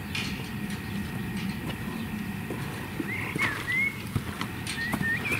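Footsteps tramping over soft, muddy, rutted ground, with short chirping bird calls that swoop up and down about three and a half seconds in and again near the end.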